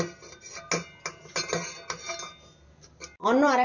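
Metal strainer knocking and clinking against the rim of a metal cooking pot as cooked basmati rice is tipped in: several sharp knocks with brief metallic ringing over the first two and a half seconds.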